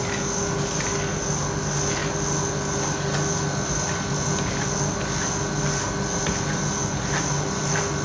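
Steady hum of a rolled ice cream machine's refrigerated cold plate running, with a few faint clicks and scrapes of a metal spatula on the frozen sheet of ice cream.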